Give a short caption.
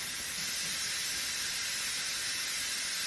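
OKK HM-100S horizontal machining center changing pallets.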